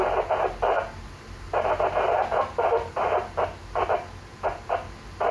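A voice received through an amateur VHF FM transceiver's loudspeaker, thin and narrow-band, coming in short choppy bursts with brief pauses.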